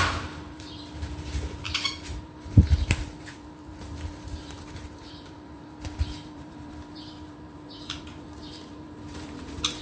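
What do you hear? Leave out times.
Green-cheeked conures flapping their wings and shuffling on a wooden perch.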